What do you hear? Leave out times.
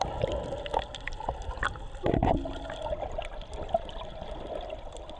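Muffled underwater water noise picked up by a submerged camera while snorkelling.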